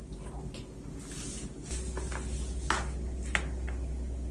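A few light clicks and taps over a steady low hum, which gets louder about two seconds in.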